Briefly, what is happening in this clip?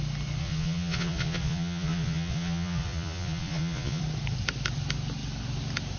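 A steady low mechanical hum, like an engine running.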